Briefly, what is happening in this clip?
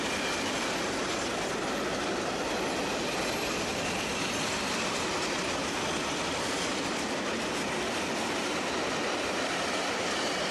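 Intermodal container freight train wagons rolling past close by: a steady, loud rumble of steel wheels on the rails that runs on unbroken.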